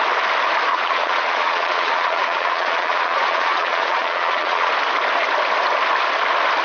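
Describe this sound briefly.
Small rocky stream running over stones: a steady, even rush and splash of flowing water.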